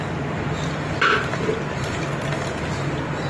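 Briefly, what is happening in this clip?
Blended juice being strained through a metal mesh sieve into a bowl: scattered sharp clinks and taps of metal on the sieve and bowl.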